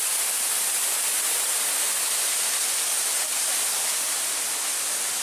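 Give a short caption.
Steady rush of water falling and splashing over rocks at a waterfall, a constant hiss-like roar with no pitch.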